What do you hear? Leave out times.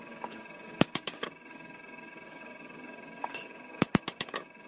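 Scattered sharp clicks and light ticks, singly and in quick clusters, over a quiet background with a faint steady hum.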